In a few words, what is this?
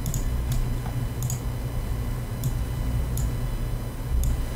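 computer mouse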